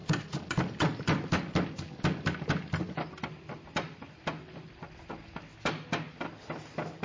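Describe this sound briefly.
Pestle pounding salt and pepper in a mortar.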